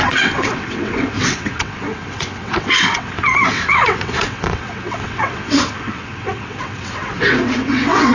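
Three-week-old poodle puppies whimpering, with short wavering high squeaks in the middle and a lower, drawn-out cry near the end. Scattered sharp clicks run through it.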